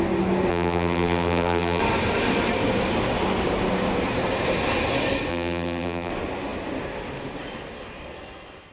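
A train running on the rails: a continuous rumble with a steady whine over it, fading out over the last couple of seconds.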